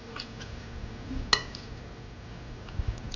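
Metal spoon tossing salad in a glass mixing bowl, giving faint, scattered clicks of spoon against glass: a sharper one about one and a half seconds in and a quick few near the end.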